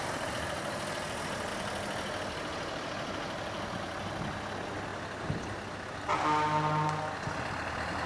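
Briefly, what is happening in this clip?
Heavy trucks' diesel engines running and passing at low speed.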